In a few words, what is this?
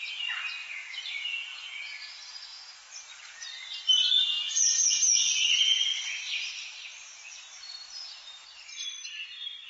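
birds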